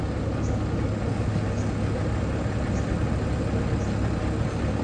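Kubota DC-70 combine harvester's diesel engine running steadily with a deep, even hum while its threshing and grain-handling machinery turns during bagging of rice. A faint high tick repeats about once a second.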